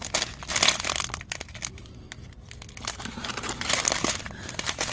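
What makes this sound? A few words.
plastic bag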